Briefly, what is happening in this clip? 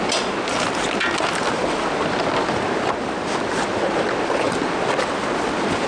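Tarp rustling and strap hooks and buckles clicking and clinking against a hitch-mounted cargo carrier as a load is tied down, in irregular sharp knocks, over a steady background of water noise.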